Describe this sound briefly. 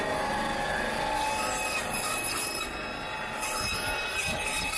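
Meat band saw running with a steady metallic whine.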